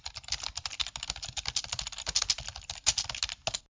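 Rapid keyboard typing: a fast, irregular run of clicks that cuts off abruptly just before the end.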